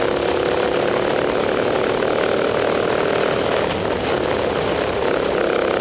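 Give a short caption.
Rental kart's engine running at racing speed, heard close up from the driver's seat.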